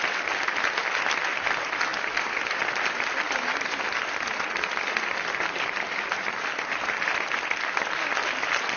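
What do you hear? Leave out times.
A theatre audience applauding steadily, many hands clapping together without a break.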